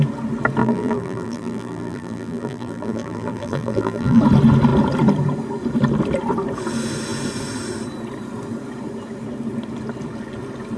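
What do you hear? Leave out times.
Scuba diver breathing through a regulator underwater.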